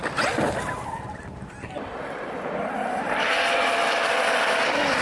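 Traxxas X-Maxx RC monster truck, its brushless electric motor driving it across a lake as it hydroplanes, the tyres throwing spray. It is fairly quiet at first, then from about three seconds in a steady hiss of spray sets in with a faint motor whine under it.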